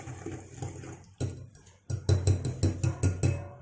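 Wire whisk beating a wet mixture in a glass bowl: soft rapid swishing, then a sharp click, then about a second of fast clinks of the whisk against the glass.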